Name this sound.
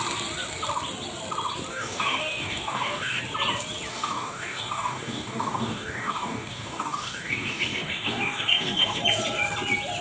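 bird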